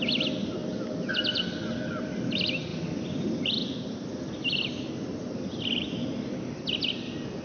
Pedra Grande, Cantareira - São Paulo - Brazil Atlantic Forest - Pedra Grande - city overview
An overview of the endless city that is engulfing the forest...